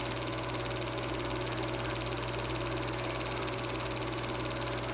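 Super 8 film projector running: a steady, rapid mechanical whir over a constant low hum.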